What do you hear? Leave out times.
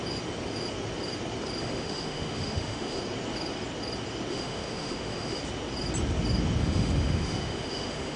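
Crickets chirping in a steady, evenly spaced rhythm over a continuous high trill.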